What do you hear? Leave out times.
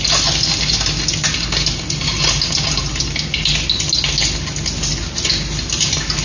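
Eggs frying in hot oil in a steel wok over a gas burner.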